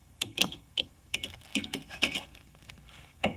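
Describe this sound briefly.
Small plastic toy figures being handled and tapped against plastic toy furniture, making an irregular run of light clicks and taps.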